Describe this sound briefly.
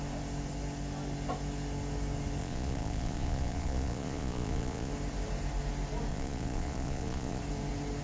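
Mobile fruit press running: a steady machine hum from the electric motors of the apple elevator, mill and press, holding several steady low tones, with a few faint clicks.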